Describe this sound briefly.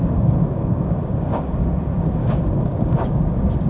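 Steady low rumble of a car travelling along a road, heard from inside the moving car, with a few faint clicks.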